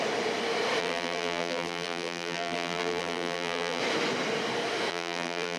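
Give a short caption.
Freightliner Class 66 diesel-electric locomotive 66512.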